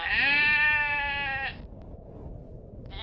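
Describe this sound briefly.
Long-tailed goral calls.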